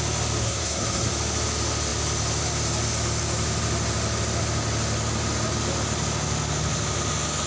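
An engine running steadily at idle, a constant low drone that does not change.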